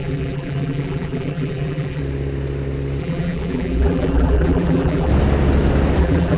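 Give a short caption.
Biplane's radial engine running as it taxis, its pitch shifting at times.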